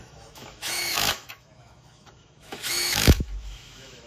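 A handheld power tool whirs in two short bursts, spinning nuts down onto the cylinder head studs of a Hemi engine. There is a low knock about three seconds in.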